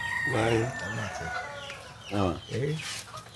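A rooster crowing: one long, level call lasting about a second and a half at the start, with short stretches of men's low talk through the rest, the loudest about two seconds in.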